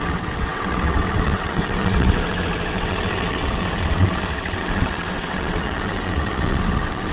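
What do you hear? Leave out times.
John Deere 3046R compact tractor's three-cylinder diesel engine running steadily as the tractor grades a dirt yard.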